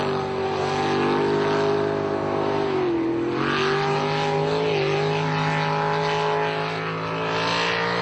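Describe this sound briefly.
Sprint jet boat's engine running hard.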